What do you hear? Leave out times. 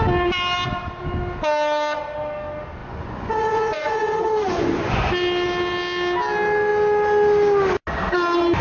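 Two-tone train horns sounded repeatedly by passing trains, each blast a steady chord stepping between a high and a low note, along with the noise of trains passing at speed. The first horn drops in pitch as an electric Pendolino express passes.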